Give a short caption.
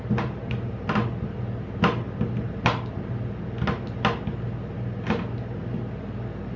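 Metal ice cream spatulas chopping a chocolate bar on a stainless-steel cold plate.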